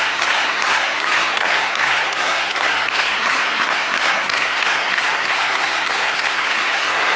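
Large arena crowd clapping steadily, a dense patter of many hands with some crowd noise mixed in.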